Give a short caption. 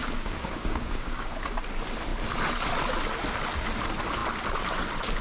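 Mountain bike rolling fast down a wet dirt trail: a steady rushing of tyres and wind, with scattered clicks and knocks from the bike over the bumps.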